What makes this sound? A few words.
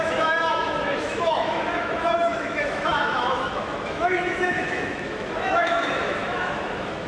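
shouting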